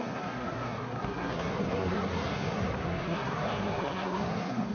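Several dirt-track race cars' engines at full throttle, pulling away together from the start, their pitch climbing as they rev up through the gears.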